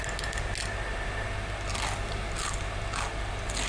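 Close-miked crackling and crunching of a cooked shell-on prawn as it is pulled apart and bitten into: short, sharp shell cracks in a quick cluster at the start and again about two seconds in.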